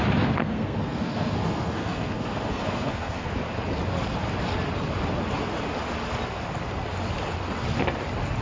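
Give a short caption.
Fireworks display heard from a distance.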